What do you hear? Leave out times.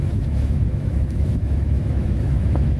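A loud, steady low engine drone with a constant pitch, and a few faint clicks over it.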